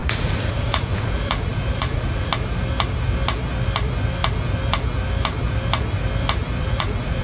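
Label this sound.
strobe light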